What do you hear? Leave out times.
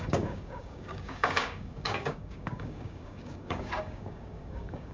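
Kitchen handling sounds at an open fridge: a series of separate knocks and clinks as food is taken out and a plate and knife are set on the counter.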